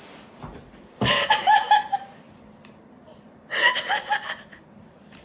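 A woman laughing in two short bursts, about half a second in and again about three and a half seconds in.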